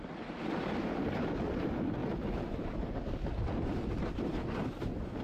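Snowboard sliding and scraping over snow at speed, with wind rushing on the microphone; the scraping grows louder about a second in.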